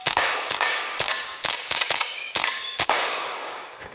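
Tippmann M4 Micro Elite .22 LR pistol fired semi-automatically with standard-velocity rounds: about eight shots in quick succession, roughly two a second. Some shots are followed by the ringing of hit steel targets.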